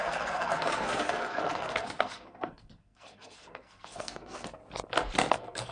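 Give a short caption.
A ball rolling and rattling around the plastic track of a circular cat scratcher toy.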